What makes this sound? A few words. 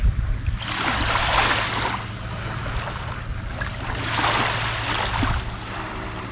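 waves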